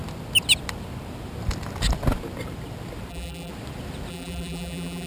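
Small songbirds at a clear plastic window feeder: a few short, high, squeaky call notes about half a second in, then a quick cluster of taps and clicks around one and a half seconds in as beaks and feet work the sunflower seeds and the plastic.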